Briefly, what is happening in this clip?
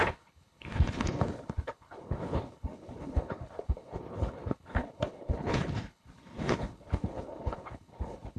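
Power-supply cables and their plastic plugs being handled and pushed onto drives inside a metal desktop PC case: irregular clicks, knocks and rustling of the cable bundle.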